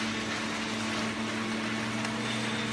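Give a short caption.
Automatic horizontal baler running while compressing waste into bales.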